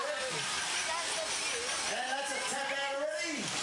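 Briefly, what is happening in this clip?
Several people talking and calling out at once, with no clear words, over a steady rushing noise.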